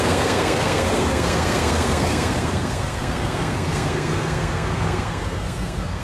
Sound effects > Vehicles
Train passing Over Bridge 2
Train passes overhead. Recorded from under a concrete bridge.
bridge, locomotive, rail, railroad, railway, train